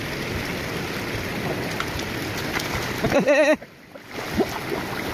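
Water running and splashing in a flooded rice paddy as a pair of oxen draw a wooden plough through the mud. About three seconds in, a man gives a short, wavering call to the oxen.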